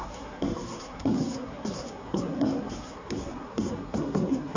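Pen strokes on an interactive display screen as a word is handwritten: a string of light taps and short scratches, about two a second.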